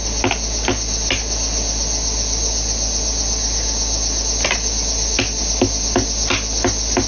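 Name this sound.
fishing rod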